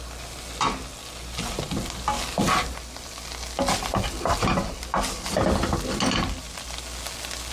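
Wooden spatula scraping and pushing spicy tuna and onion around a nonstick wok, a run of irregular scrapes and knocks, over a faint frying sizzle.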